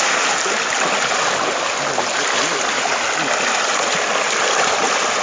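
Seawater rushing and streaming steadily over a whale's back as it surfaces alongside the boat.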